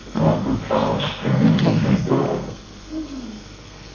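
A voice saying a few indistinct words for about two and a half seconds, followed by a short falling vocal sound.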